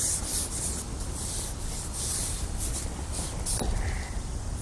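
Fishing pole rubbing against its rest in a rapid run of short rasping strokes while a hooked carp is played on the pole elastic. The strokes thin out after about three seconds, and there is one sharp click just before four seconds, over a low rumble.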